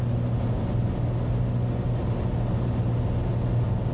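Cabin drone of a Cessna 182 in flight: its six-cylinder Lycoming engine and propeller running steadily, a constant low hum under a wash of air noise.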